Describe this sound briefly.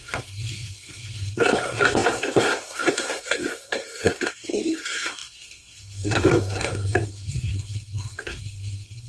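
Silicone spatula stirring and scraping poha (flattened rice) around a metal kadhai in irregular strokes, over a light sizzle of frying.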